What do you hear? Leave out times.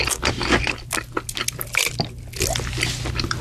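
Close-miked chewing and biting of king crab meat, with dense crunching and crackling.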